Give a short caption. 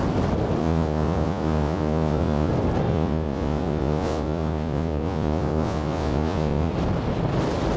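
Wind buffeting a camcorder microphone: a steady, dense low rumble with no break.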